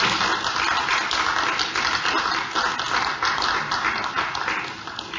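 A small group of people clapping by hand in a room, a dense patter of claps that fades away near the end.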